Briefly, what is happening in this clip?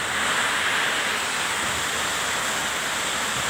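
Heavy rain driven by strong, gusting wind: a loud, steady rushing noise.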